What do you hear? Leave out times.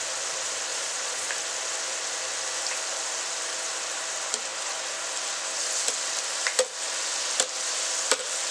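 Thin potato slices deep-frying in hot oil in a stainless steel pot: a steady, loud sizzle of vigorously bubbling oil.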